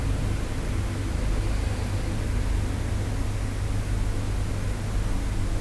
amsterdam, prinsengracht, inside hotel room
inside a hotel room, windws open the fan running
city scapes international - social ambiences and topographic field recordings
11 July 2010, 13:15